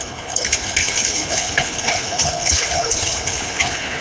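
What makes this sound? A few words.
clicks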